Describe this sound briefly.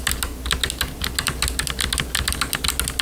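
Typing on a mechanical keyboard with Kailh BOX White switches, clicky switches with a click bar, so each keystroke gives a sharp click.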